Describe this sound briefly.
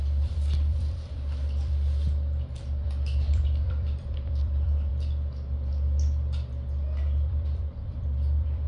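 A steady low rumble throughout, with scattered small clicks and taps from macaques picking noodles off ceramic plates.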